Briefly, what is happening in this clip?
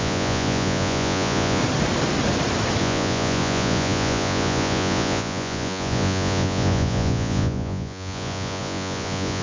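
Floodwater from a typhoon surging through a rocky gorge as a constant loud roar of whitewater rapids, mixed with wind noise.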